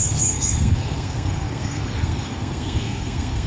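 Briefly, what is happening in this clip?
Outdoor pond-side ambience: a steady low rumble.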